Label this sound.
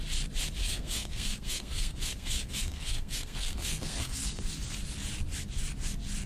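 rubbing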